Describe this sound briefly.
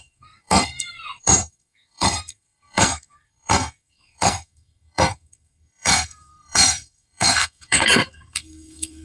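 Hand hammer forging a red-hot knife blade on a small steel anvil.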